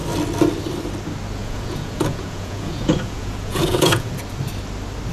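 A hard drive on its metal sled being slid back into a Mac Pro 2006 drive bay: a few light clicks and knocks of metal on metal, the sharpest about three and a half seconds in, over a low steady hum.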